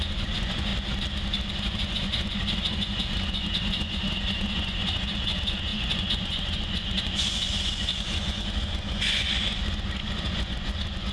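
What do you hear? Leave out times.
Diesel-electric freight locomotives running steadily at idle, a low engine drone with a steady high whine over it.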